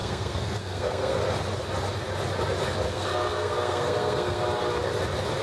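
Freight train cars rolling past: a steady rumble of steel wheels on rail. About three seconds in, a held pitched tone joins the rumble.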